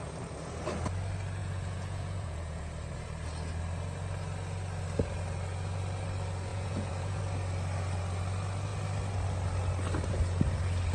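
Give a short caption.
2025 Ford Bronco Sport's engine running at low revs as the SUV crawls slowly over rocks, with scattered sharp knocks and crunches of tyres on stone.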